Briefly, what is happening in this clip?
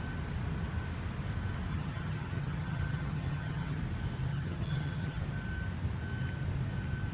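A vehicle's reversing alarm sounding a steady series of same-pitched beeps at an even pace, over a steady low vehicle rumble.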